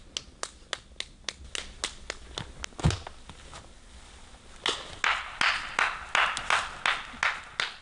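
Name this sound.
clapping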